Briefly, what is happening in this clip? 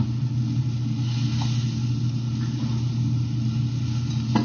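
Chicken frying with a steady sizzle over a low hum, while it is stirred and turned.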